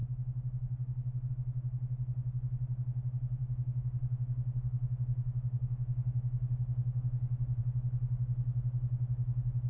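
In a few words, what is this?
binaural beats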